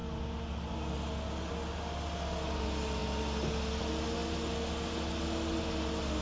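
Cat 310 mini excavator's diesel engine running steadily under load, with a drone and several steady tones that shift slightly in pitch as the machine swings and works its boom and bucket. It grows a little louder about two and a half seconds in.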